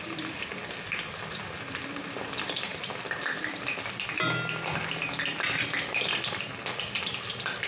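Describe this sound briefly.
Halved potatoes frying in hot oil in a kadai: a steady sizzle dotted with irregular small crackles and pops.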